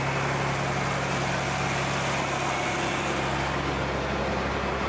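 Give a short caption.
Loud, steady running of modified tractor-pulling engines.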